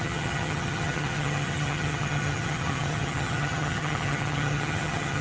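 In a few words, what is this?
tractor engine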